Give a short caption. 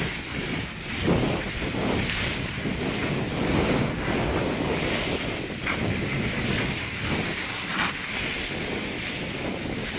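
Wind rushing over a moving microphone during a descent on a ski slope: a steady, loud rough noise with a few brief surges.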